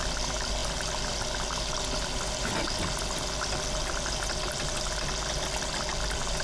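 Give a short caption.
Hot oil in an electric deep fryer sizzling and bubbling steadily around a loempia (spring roll) frying in the basket.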